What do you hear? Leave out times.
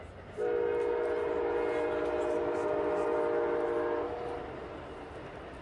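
Train horn sounding a chord of several notes.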